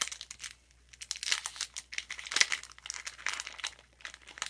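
Hands tearing open and crinkling the wrapper of a 1992-93 Topps basketball card pack, an irregular run of crackles with the loudest about two and a half seconds in.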